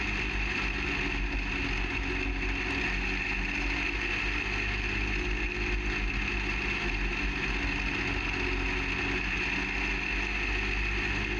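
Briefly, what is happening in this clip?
Engine of a half-scale dirt late model race car running under power through laps, heard from its roof. A continuous drone whose pitch shifts a little up and down.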